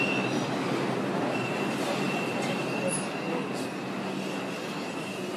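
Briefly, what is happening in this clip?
R142 subway train moving through an underground station.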